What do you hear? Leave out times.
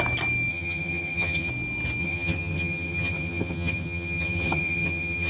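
A small speaker driven by a 555 timer oscillator gives a steady high-pitched tone; its pitch is set by the light falling on a phototransistor in the circuit.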